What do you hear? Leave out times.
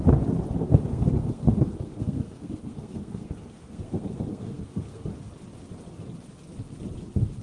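Thunderstorm: a steady rain hiss fades in.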